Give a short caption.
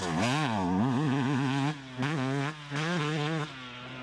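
2020 Yamaha YZ250's single-cylinder two-stroke engine revving hard under repeated throttle bursts, its pitch climbing and falling over and over as the rider works the throttle and gears.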